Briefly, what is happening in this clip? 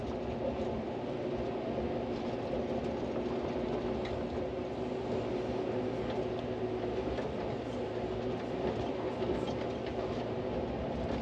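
Hydraulic excavator's diesel engine running steadily, with a few light knocks.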